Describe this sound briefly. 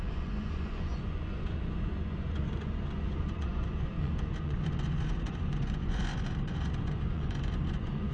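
Car engine and road noise heard from inside the cabin while driving: a steady low drone with small shifts in pitch, and a few faint clicks.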